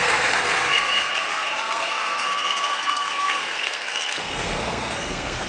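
Audience applauding, dying away steadily over a few seconds, with a faint high held tone through the middle.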